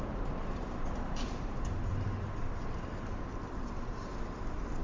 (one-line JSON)
{"title": "Vilnius, Lithuania, standing under Liubertas bridge", "date": "2021-03-03 14:15:00", "description": "Standing under bridge, listening to cityscape.", "latitude": "54.69", "longitude": "25.26", "altitude": "80", "timezone": "Europe/Vilnius"}